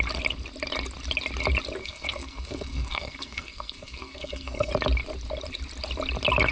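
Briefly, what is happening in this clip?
Shallow river current heard through a camera held underwater: bubbling, gurgling water with dense small crackles and a low rumble.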